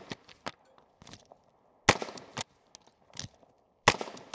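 AR-style carbine firing slow, deliberate single shots: two loud cracks about two seconds apart, a shot just before also ringing into the start, with fainter cracks in between. This is slow fire to find the sight-to-bore offset.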